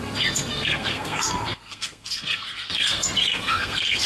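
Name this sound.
bird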